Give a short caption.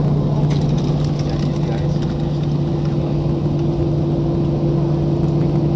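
Airliner jet engines heard from inside the cabin during takeoff: a steady drone with a low hum.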